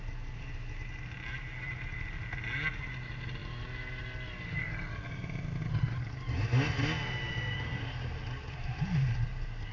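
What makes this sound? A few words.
snowmobile engine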